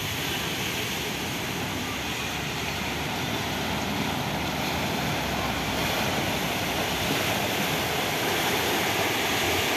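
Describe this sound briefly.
Steady rushing noise of heavy rain falling on floodwater covering a street and parking lot.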